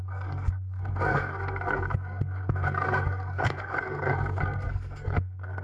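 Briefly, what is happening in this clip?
Scuffing and rustling in dry leaf litter as a player moves low across the ground, with irregular knocks and rubbing of gear against the gun-mounted camera. A steady low hum runs underneath.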